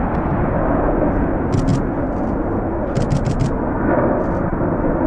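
Low-flying twin-engine F-15 fighter jets making a loud, steady rumble as they pass through the valley. Quick runs of sharp clicks sound over it twice.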